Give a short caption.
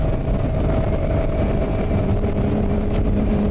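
Toyota Corolla KE55 rally car's engine driven hard, heard from inside the cabin on a gravel stage. The engine holds a steady pitch, and the pitch drops and climbs again a few times, over a constant rush of tyre and road noise with occasional sharp ticks.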